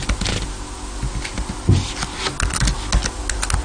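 Typing on a computer keyboard: scattered keystrokes entering numbers and pressing Enter, coming faster in the second half, with a dull thump about two seconds in.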